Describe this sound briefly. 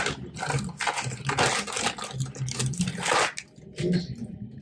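Plastic courier mailer and packaging rustling and crinkling as the contents are pulled out and handled.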